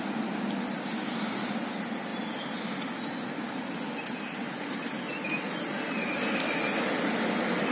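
Road traffic going by: a box truck passes, then a heavy lorry approaches and its noise builds over the last few seconds, with a faint high squeal.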